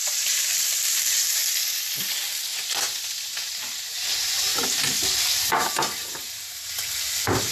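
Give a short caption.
Squid rings sizzling as they fry in a pan, a steady hiss, with several sharp knocks and clicks over the top.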